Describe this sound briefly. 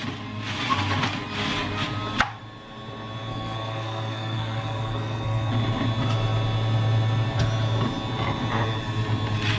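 Philips centrifugal juicer running.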